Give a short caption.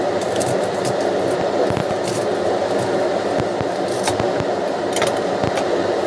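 Knife cutting through soaked sea cucumber and tapping on a wooden chopping board.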